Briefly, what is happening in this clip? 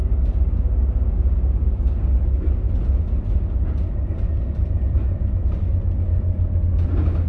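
Volvo B7TL double-decker bus under way, heard from inside the saloon: its diesel engine's steady low drone with road rumble.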